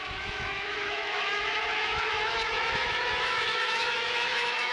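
A pack of 600 micro sprint cars racing on a dirt oval, several high-revving 600cc motorcycle-based engines running together. The sound swells over the first second, then holds steady.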